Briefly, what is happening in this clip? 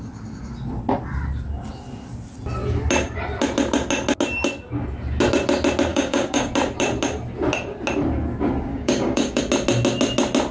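A metal spoon tapping rapidly against the rim of a drinking glass full of ice, knocking off thick whipped coffee.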